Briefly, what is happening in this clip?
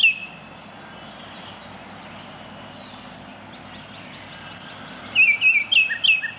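Three bird recordings in a row. First a blue jay gives about six short calls, evenly repeated. Next come a couple of short calls from common goldeneyes over a steady hiss, and last a Baltimore oriole with two rapid series of chattering notes.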